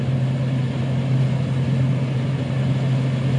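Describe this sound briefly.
Massey Ferguson 40RS combine harvester and a Fendt tractor running steadily while cutting wheat and unloading grain on the move.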